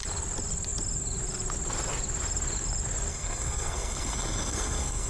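A sharp snip of garden scissors cutting through a zucchini rampicante stem right at the start, then a smaller click about half a second later and faint rustling of the vines. Under it runs a steady, high-pitched chorus of insects such as crickets.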